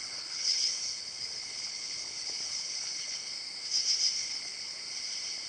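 A chorus of insects trilling steadily, with a short burst of pulsed chirps about half a second in and another, of several pulses, around three and a half seconds in.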